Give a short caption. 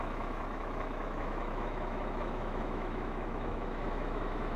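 Caterpillar diesel engine of a 2004 Peterbilt front-load garbage truck idling steadily.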